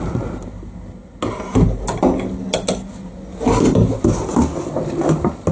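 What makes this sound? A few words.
door handle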